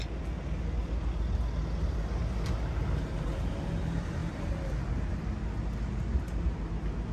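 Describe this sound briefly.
City street ambience: a steady low rumble of road traffic.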